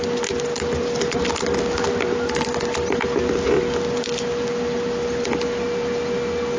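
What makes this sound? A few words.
plastic beads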